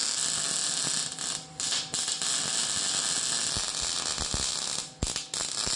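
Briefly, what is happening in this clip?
Wire-feed welding arc crackling steadily as beads are laid on steel frame rails.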